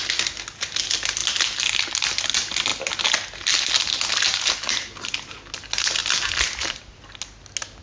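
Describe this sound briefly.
Foil-lined plastic protein-bar wrappers crinkling as hands handle and fold them back.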